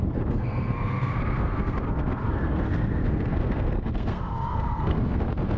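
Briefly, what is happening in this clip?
Roller coaster train speeding along an RMC Topper Track wooden coaster: a loud, steady rumble of the wheels on the track mixed with wind rushing over the microphone. Riders scream in short bursts several times.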